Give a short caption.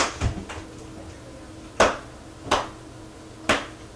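A hand drumming on a hard surface.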